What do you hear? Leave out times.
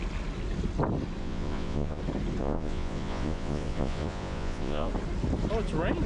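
Loud, steady wind buffeting the microphone on the open deck of a cruise ship at sea, a continuous low rumble.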